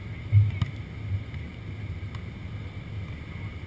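Wind buffeting an outdoor camera's microphone: a gusty low rumble, strongest about half a second in, with a few faint sharp taps.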